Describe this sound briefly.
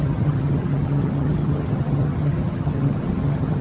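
Steady pink noise: an even, unbroken rushing hiss, heaviest in the deep end and thinning toward the treble, played as a sleep sound for babies.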